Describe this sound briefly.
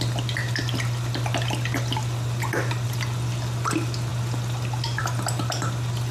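Sauce bubbling in a skillet while thick banana ketchup plops in from a squeeze bottle.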